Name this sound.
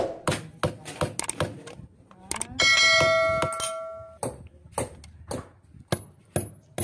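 hammer and chisel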